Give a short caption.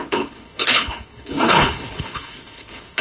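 Small clicks and knocks of people eating at a floor spread of plates and glasses.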